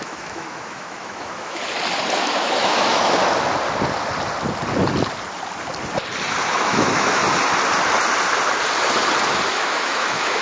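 Steady rushing of wind and small sea waves, getting louder about one and a half seconds in.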